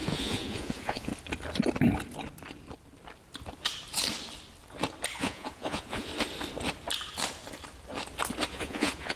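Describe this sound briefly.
Close-miked eating: a person chewing pork and rice with many rapid wet smacks and clicks, along with the squish of rice being mixed into curry gravy by hand.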